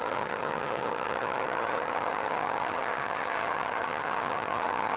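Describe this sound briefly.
Steady highway road noise from vehicles travelling on the motorway, an even rushing that stays at one level throughout.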